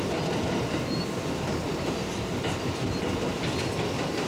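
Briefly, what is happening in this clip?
A New York City 7 train subway car (R188) running between stations, heard from inside the car. The wheels keep up a steady rumble on the rails, with a few sharper clacks now and then.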